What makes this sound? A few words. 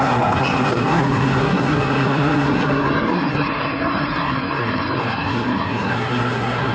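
railcar engine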